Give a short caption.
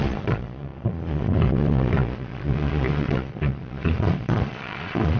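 Fireworks display: many aerial shell bursts in quick succession, bangs and booms overlapping one another, with spells of dense crackling.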